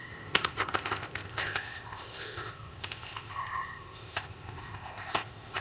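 Irregular clicks, taps and scrapes of hard plastic as a washing machine's control circuit board is handled and pushed into its plastic button-panel housing, in clusters about a second in and again around three to four seconds in.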